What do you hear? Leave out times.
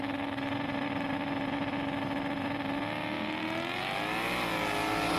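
Drag-racing car engines, a Ford Mustang's among them, revving at the starting line.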